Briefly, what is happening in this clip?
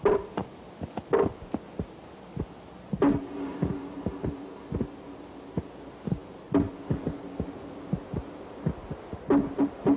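Bighorn rams clashing horns.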